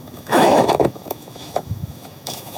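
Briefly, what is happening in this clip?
Hands handling a Coach Luna leather shoulder bag, with scattered soft clicks and taps of its hardware and leather.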